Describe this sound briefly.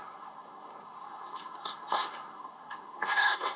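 Kitchen knife cutting crisp green peppers on a wooden cutting board.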